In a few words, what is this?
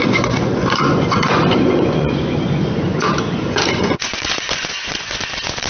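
hand drill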